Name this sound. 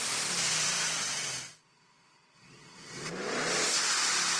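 blow-off valve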